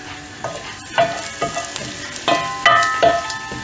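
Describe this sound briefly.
Whole spices (fennel seeds, cloves and cinnamon) sizzling in hot oil in a nonstick pot, stirred with a wooden spatula that knocks against the pot a few times with short ringing clinks.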